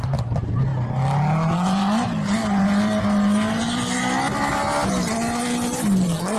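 BMW E30 rally car driven hard on a loose gravel stage: the engine revs high and its pitch rises and dips several times as the driver shifts and lifts through the corner, with tyres scrabbling over the gravel and a few sharp ticks of flung stones near the start.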